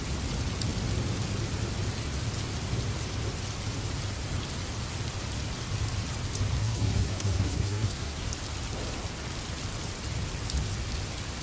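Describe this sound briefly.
Steady rain hissing.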